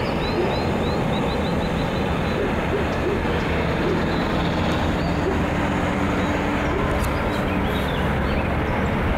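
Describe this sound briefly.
Jet engines of an Airbus A320neo with CFM LEAP-1A engines, heard from afar through approach, touchdown and rollout: a steady rushing noise with a faint low hum, slowly fading.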